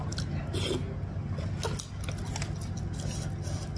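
Wooden spoon and fork scraping and clicking against a ceramic bowl as they break up a large meatball in broth, with sharp clicks about one and two seconds in. A steady low hum runs underneath.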